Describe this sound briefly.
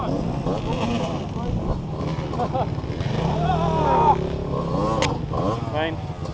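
Dirt bike engine ridden hard, its pitch rising and falling with the throttle, heard loud from the rider's helmet camera.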